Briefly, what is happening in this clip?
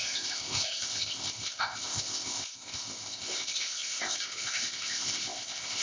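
Chopped onion, ginger and garlic sizzling steadily in hot oil in a kadhai, with a steel ladle scraping and clicking against the pan as it is stirred.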